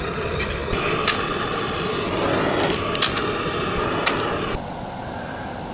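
Backpacking gas-canister stove burning with a steady hiss under a metal mug of water. The mug and its lid clink sharply three times as the lid is set on. The hiss cuts off suddenly about four and a half seconds in.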